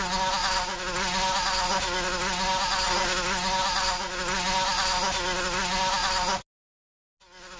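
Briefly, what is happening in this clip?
A fly buzzing in flight: a steady droning buzz whose pitch wavers slightly. It cuts off into dead silence several times.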